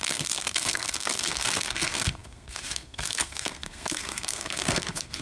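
Football card pack's wrapper being torn open and crinkled in the hands: dense crackling for about the first two seconds, then quieter scattered crinkles as it is handled.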